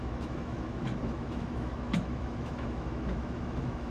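Steady low outdoor background rumble and hum, with a few faint, sharp ticks scattered through it and no speech.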